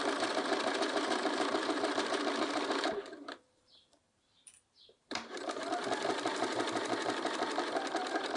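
Bernina sewing machine stitching at a steady speed. About two and a half seconds in it stops for two seconds while the fabric is turned at a corner, then starts up and stitches again.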